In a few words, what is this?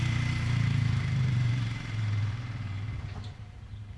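siren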